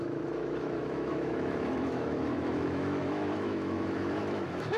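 Polaris Outlaw quad's engine running steadily under way on a dirt track, its pitch sagging a little about two seconds in and picking up again.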